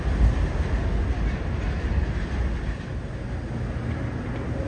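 New York City subway train running on the elevated steel structure: a steady low rumble that eases a little about three seconds in.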